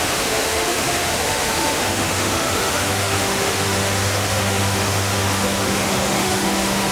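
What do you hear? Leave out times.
The HSBC Rain Vortex indoor waterfall: a steady rush of water falling from a height into its pool.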